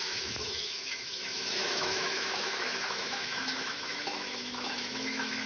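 Sliced onions sizzling in hot oil in an aluminium pot as they are tipped in and spooned out of a plastic bowl: a loud, steady frying hiss that starts suddenly.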